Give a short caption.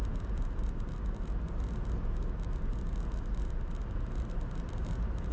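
Steady low rumble of a car driving along a tarmac road: engine and tyre noise at an even cruising speed.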